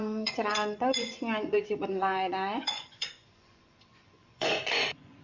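A metal spoon clinking and scraping against a ceramic plate as it lifts the green shoots, with two loud sharp clatters about four and a half seconds in.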